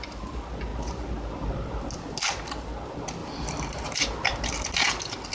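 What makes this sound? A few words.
foil wrapper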